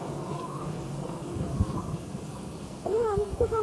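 A high-pitched call that wavers up and down in pitch, starting about three seconds in, over the steady hum and hiss of an old video recording, with a single thump about two seconds in.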